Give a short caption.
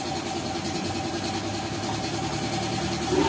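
Electric air compressor running with a steady hum.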